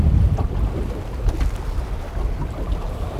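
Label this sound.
wind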